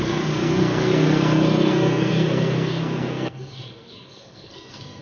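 A motor vehicle's engine running steadily with a low hum, cutting off suddenly about three and a half seconds in and leaving a much quieter street background.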